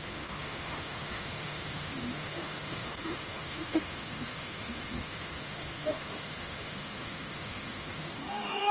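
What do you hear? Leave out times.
Steady, high-pitched drone of insects shrilling outdoors, with a few faint clicks of small handling noises.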